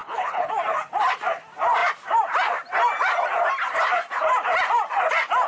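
A pack of hunting dogs barking and yelping at once, in many rapid, overlapping short calls.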